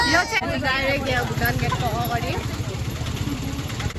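A small vehicle engine idling close by with an even low pulse, under people talking.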